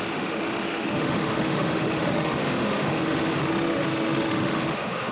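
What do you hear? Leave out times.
Komatsu D71 bulldozer's Cummins-built diesel engine running steadily under load as the machine pushes a full blade of soil, heard close up on the machine as a loud, dense rush with a faint steady whine underneath.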